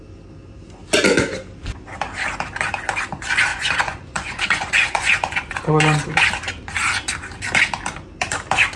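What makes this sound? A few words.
spoon stirring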